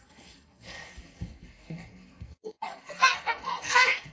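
Two young girls laughing hard, starting about two and a half seconds in, after some rustling and a few soft thumps as they drop onto a wooden floor.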